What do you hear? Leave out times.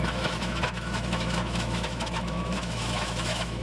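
Compact tractor running with a PTO-driven Baumalight forestry mulcher, the drum grinding through brush and small wood. A steady engine hum and a steady high whine sit under dense snapping and cracking of wood.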